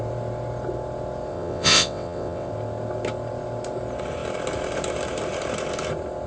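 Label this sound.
record player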